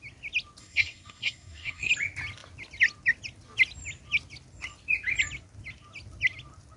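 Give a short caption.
Natal spurfowl flock feeding on seed on a wooden log: many quick, irregular pecking taps and soft clucks throughout.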